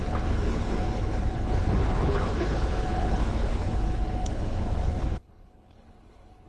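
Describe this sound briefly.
A powered net hauler and the boat's engine running steadily as a fishing net is hauled aboard, with a low rumble, a steady whine and water splashing off the net.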